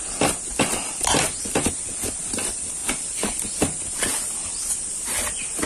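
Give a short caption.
Risen yeast dough being kneaded by hand in a steel bowl: irregular soft squishes and taps, with a few sharper knocks of the dough against the bowl.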